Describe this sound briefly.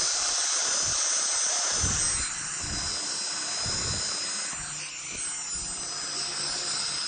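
Pipe-polishing belt attachment on a Milwaukee M18 variable-speed angle grinder, its abrasive belt wrapped around a small steel tube and sanding it: a steady hiss of belt on metal over a high motor whine.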